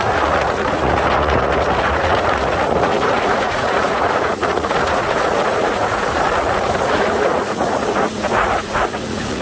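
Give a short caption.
Jet ski engine running steadily at cruising speed, with water rushing and splashing past the hull and wind buffeting the microphone in gusts.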